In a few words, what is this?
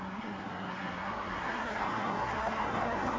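jet airliner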